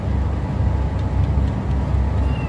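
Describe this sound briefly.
Steady low rumbling background noise.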